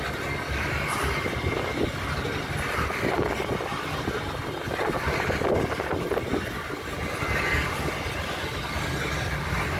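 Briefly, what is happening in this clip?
Crude-oil tank cars of a long freight unit train rolling past: a steady rumble and clatter of steel wheels on the rails.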